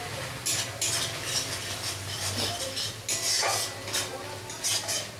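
Metal spatula scraping and stirring thick masala paste around a metal kadai, a string of irregular scrapes roughly two or three a second. The masala is being fried on the stove.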